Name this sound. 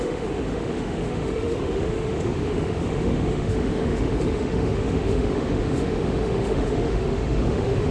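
car wash dryer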